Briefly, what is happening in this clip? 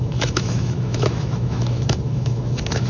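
Stiff paper photo cards being handled and shuffled: light rustles and scattered taps.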